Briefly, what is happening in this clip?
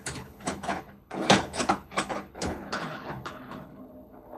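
1962 Gottlieb Flipper Clown electromechanical pinball machine in play: bursts of rapid mechanical clacking and knocking from its solenoids, flippers, bumpers, relays and stepping score reels, with a few short quieter gaps between the bursts.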